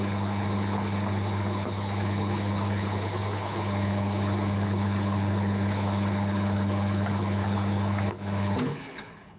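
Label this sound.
electric motor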